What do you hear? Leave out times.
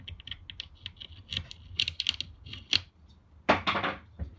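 Handling noise.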